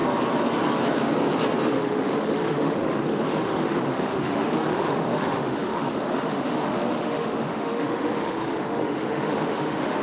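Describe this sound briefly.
A field of NASCAR Cup Series stock cars' V8 engines running at racing speed, several engine notes overlapping and rising and falling as the cars go by.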